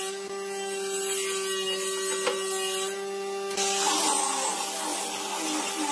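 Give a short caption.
Electric angle grinder with a sanding pad running with a steady whine.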